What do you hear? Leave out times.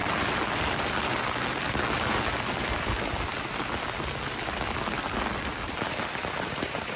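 Heavy rain falling on a truck's roll-out fabric awning and the surrounding leaves: a dense, steady hiss with occasional louder drops.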